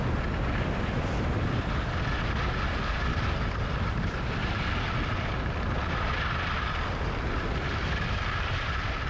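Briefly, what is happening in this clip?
Wind buffeting a moving microphone during a ski descent, a steady low rumble.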